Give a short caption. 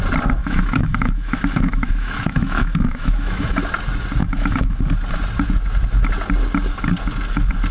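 PGO off-road buggy's engine running as it drives along a bumpy dirt track, with many short knocks and rattles from the jolting chassis.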